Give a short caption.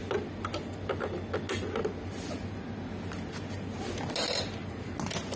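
Scattered light clicks and taps of hands working a portable speaker's plastic front panel while a USB flash drive is plugged in.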